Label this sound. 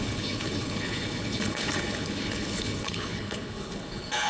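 doorbell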